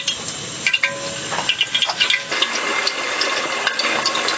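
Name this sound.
deep frying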